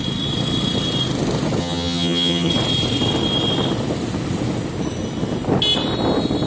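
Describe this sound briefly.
Busy town-street traffic heard from a moving motorbike: a steady run of engine and road noise.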